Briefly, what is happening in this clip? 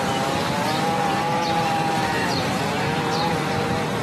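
Electric motor of a small radio-controlled model boat whining as it runs across the water.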